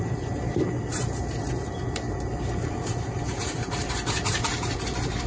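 A single sharp click about half a second in, then faint scratchy rustling from about three and a half seconds in as dry seasoning is shaken from a container over skewered meat, over a low steady hum.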